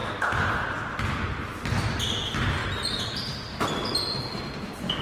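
Basketball bouncing on a gym's hardwood court in irregular thuds, with short high sneaker squeaks in between, echoing in a large hall.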